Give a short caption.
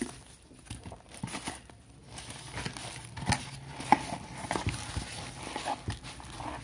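Cardboard shipping box being opened by hand: flaps and inner lid rustling and scraping.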